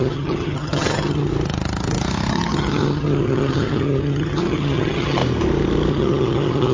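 70cc pit bike engine running under way, its pitch rising and falling several times as the throttle is worked, with a couple of brief clicks.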